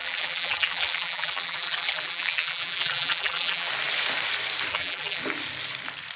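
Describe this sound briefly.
Blended spice paste sizzling in hot oil in a pan, stirred with a wooden spatula that clicks and scrapes now and then. The sizzle holds steady.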